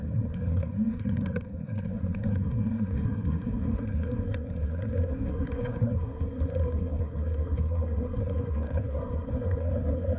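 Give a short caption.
Wind rumbling on the microphone of a handlebar-mounted camera on a moving bicycle, with scattered clicks and rattles from bumps in the path.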